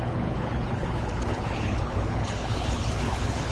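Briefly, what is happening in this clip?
Breaded deer heart nuggets frying in hot oil in a cast-iron skillet: a steady sizzle.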